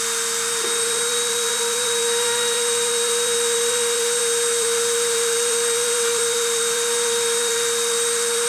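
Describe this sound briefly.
Dremel rotary tool spindle running at 30,000 RPM, a steady high whine over a hiss, as it friction-surfaces a 0.6 mm sterling silver wire onto a ceramic substrate.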